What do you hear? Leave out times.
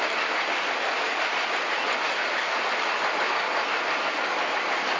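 Industrial processing-line machinery with a belt conveyor and hoppers running steadily, a loud, even mechanical noise with no let-up.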